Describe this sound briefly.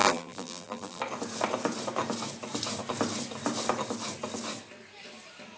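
Stone roller rubbed back and forth over a stone grinding slab (shil-nora), crushing fresh coriander leaves into chutney.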